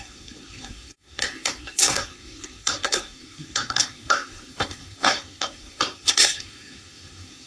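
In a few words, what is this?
toy iron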